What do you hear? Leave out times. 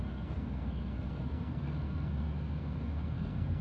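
Mercedes-Benz O405G articulated bus heard from inside the cabin while under way: a steady diesel engine drone and road noise.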